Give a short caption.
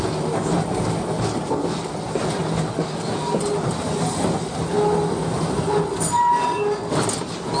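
1904 electric tramcar running along its rails, heard from aboard the open car: a steady low rumble of wheels and running gear.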